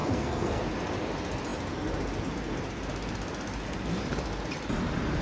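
Steady low outdoor rumble with a few faint clicks and creaks.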